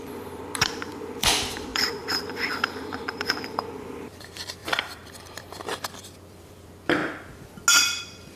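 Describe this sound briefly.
Hand coffee grinder being cranked.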